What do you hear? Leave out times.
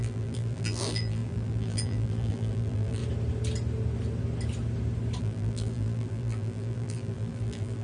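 Spoon and dishes clinking lightly now and then during a meal of soup, over a steady low hum.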